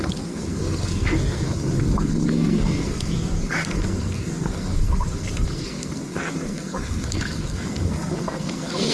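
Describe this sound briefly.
Water sloshing and splashing as a person wades through it, with scattered small clicks and splashes.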